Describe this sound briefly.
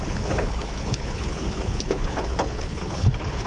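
Heavy rain and hail hitting a car's roof and glass, heard from inside the cabin. It is a steady patter with many sharp ticks of single stones, over a low rumble.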